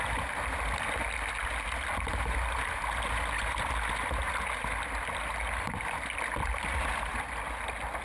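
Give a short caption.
Breaking surf and whitewater rushing and splashing around a kayak, heard close up from the bow, with a deep rumble underneath and a few sharp knocks.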